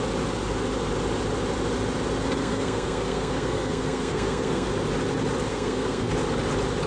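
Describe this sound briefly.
Backhoe loader's diesel engine running steadily.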